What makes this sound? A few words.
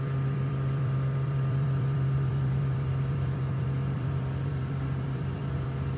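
exercise machine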